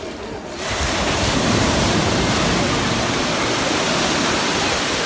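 North Sea surf washing in over the shallows at the water's edge: a rush of breaking water that swells up about half a second in and then holds steady.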